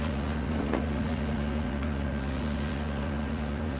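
Steady low electrical-sounding hum with several fixed tones, with a faint click about a second in and a few small ticks as wooden clothespins are handled and clipped onto a raccoon hide on a board stretcher.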